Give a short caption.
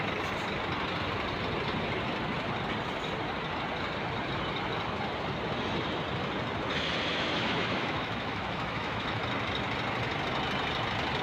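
Scania P410 tractor unit's diesel engine idling steadily with a low clatter.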